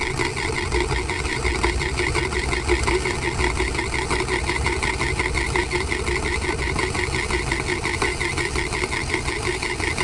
wobbly pot, Riga, Latvia - boiling water with a wobbly pot
boiling water with a wobbly pot